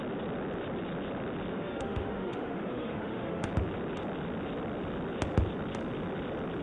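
Yuneec E-Go electric skateboard's wheels rolling over asphalt: a steady rough rumble, with a few sharp knocks from about halfway in.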